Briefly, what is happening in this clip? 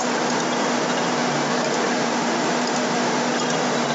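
Steady recording hiss with a low hum, and a few faint, short computer mouse clicks scattered through it.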